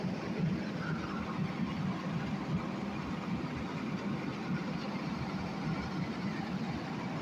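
A heavy vehicle's engine running steadily, a constant low rumble with no change in speed.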